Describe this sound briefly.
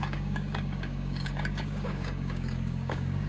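Yanmar B14 mini excavator's diesel engine running under hydraulic load while its root-ripper tine tears through a birch stump's roots and soil, with repeated cracking, scraping and knocking of wood and dirt.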